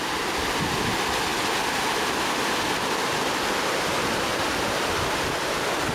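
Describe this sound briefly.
Mountain river rushing over granite cascades: a steady roar of running water, with wind buffeting the microphone in low gusts.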